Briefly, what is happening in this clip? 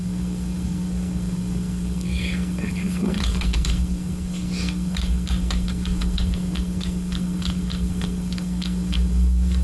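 Computer keyboard typing.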